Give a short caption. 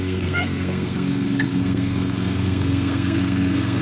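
Steady low hum of a small engine or motor running, with a couple of faint clicks.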